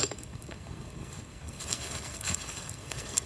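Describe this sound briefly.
Cast iron cookware clinking as a small pot and utensils knock against the potjie pot, about ten light clinks, several ringing briefly.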